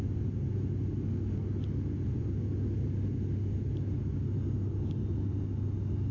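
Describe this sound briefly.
Cabin drone of an ATR turboprop airliner in flight: its propellers and engines make a steady low hum under a constant rushing noise.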